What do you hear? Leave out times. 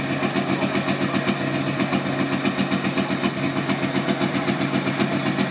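Diesel engine of a Valtra pulling tractor idling steadily, with no revving.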